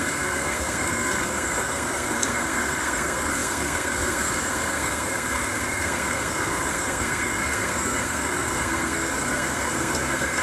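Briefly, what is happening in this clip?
Steady mechanical hum, like a small engine running.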